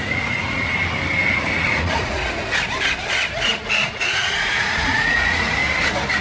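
Electric motor of a remote-control toy car with a cat riding on it, running with a steady high whine that dips and rises in pitch as it drives, over a rasping rattle of its wheels on a hardwood floor. A quick run of clicks comes about two and a half to three and a half seconds in, and a thump comes near the end.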